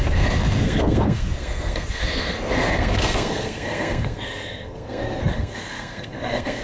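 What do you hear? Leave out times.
Downhill mountain bike ridden fast down a dirt track, heard from the bike-mounted camera: wind buffeting the microphone, tyres on loose dirt and the bike rattling over bumps, with a few short high squeals from the brakes.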